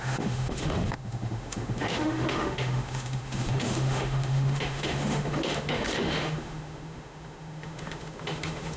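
Handling noise: a run of irregular clicks and knocks over a steady low hum, both dying down about six and a half seconds in, leaving only a few faint clicks.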